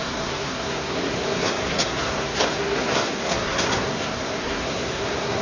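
Felt-tip pen writing on graph paper: short scratchy strokes at irregular intervals, a few a second, over a steady hiss.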